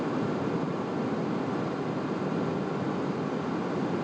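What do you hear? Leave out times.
Steady cabin noise of a Cessna Citation Encore on final approach: rushing airflow and the hum of its twin turbofan engines, with a faint steady whine.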